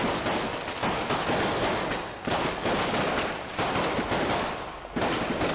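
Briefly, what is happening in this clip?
New Year's Eve fireworks: a loud, dense, continuous crackle of firecrackers and bursting rockets.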